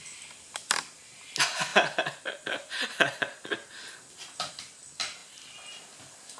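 A Maltese and a Golden Retriever scuffling in play: a flurry of clicks and scrabbles from claws and paws on wooden floorboards and a dog bed. It is busiest in the middle and thins out near the end.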